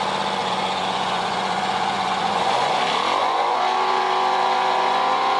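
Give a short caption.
Model six-cylinder radial engine running on compressed air.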